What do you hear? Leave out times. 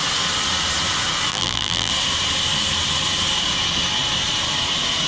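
Large sawmill band saw ripping lengthwise through a log as it is pushed through the blade: a steady, loud, even hiss with a strong high edge.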